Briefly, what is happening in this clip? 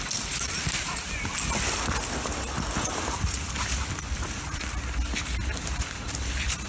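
Footsteps of a person walking a dog on a lead along a woodland path, with rustling and soft knocks from handling the phone.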